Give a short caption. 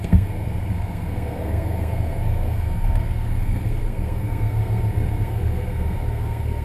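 Naturally aspirated Subaru flat-four engine idling steadily, heard from inside the cabin.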